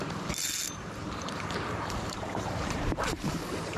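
Steady wind noise on the microphone over water at the shoreline, with a short high hiss about half a second in.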